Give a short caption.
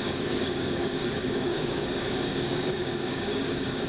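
A steady, unchanging mechanical drone with a low hum and a hiss on top, like a fan or motor running.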